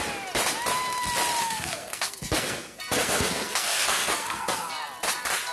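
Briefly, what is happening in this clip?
Fireworks display: aerial shells bursting in rapid bangs and crackling.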